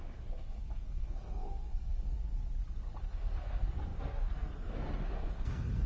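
A tiger muskie thrashing and splashing at the water's surface as it is scooped into a landing net, over a steady low rumble of wind on the microphone.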